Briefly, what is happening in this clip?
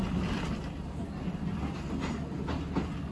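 Diesel multiple unit heard from inside the passenger saloon as it pulls away, its underfloor engine droning steadily under power.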